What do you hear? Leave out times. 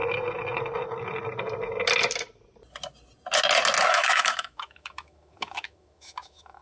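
Marbles rolling along grooved wooden track pieces, with stretches of rolling broken by sharp clicks and clacks as they knock against the wood and each other.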